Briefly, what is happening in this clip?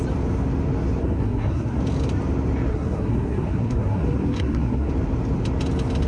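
Steady cabin noise inside a Boeing 737 MAX 9 on its descent, heard from a window seat over the wing: a loud, even low rumble of the CFM LEAP-1B engines and airflow, with a steady hum running through it.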